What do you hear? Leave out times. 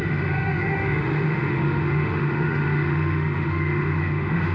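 Stock car racing engine heard from inside the cockpit, running loud and steady at racing speed, with only slight rises and dips in pitch.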